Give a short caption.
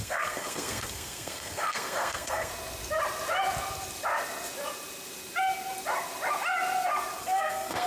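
Rabbit hounds baying in a near-continuous string of barks, broken by a few short pauses, as they run a rabbit's scent trail.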